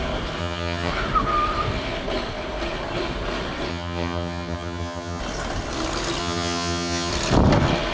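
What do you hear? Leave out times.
Sur-Ron electric dirt bike riding steadily along a tiled floor.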